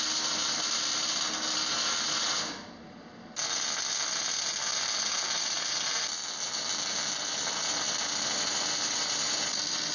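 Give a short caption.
Electric arc welding on steel roll-cage tubes: a steady crackling sizzle of the arc.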